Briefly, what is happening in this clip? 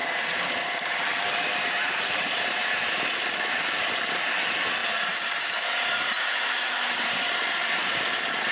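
Electric hand mixer whipping eggs and powdered sugar toward stiff peaks, running steadily and loudly.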